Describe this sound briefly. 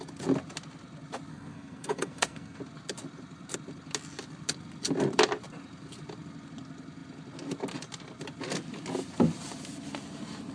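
A knife scraping and prying barnacles off a sea turtle's flippers and shell: scattered sharp clicks and scrapes over a steady low hum.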